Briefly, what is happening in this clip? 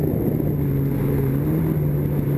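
Vintage stand-up jet ski's two-stroke engine running steadily at speed.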